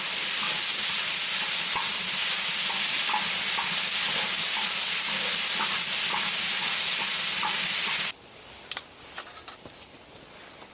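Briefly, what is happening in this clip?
Vegetables and sliced pork sizzling on a large hot cauldron-lid griddle while a wooden spatula stirs them.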